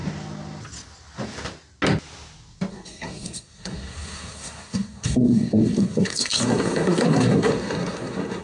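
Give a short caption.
A sashimi knife's steel blade being stroked back and forth by hand on a wet whetstone.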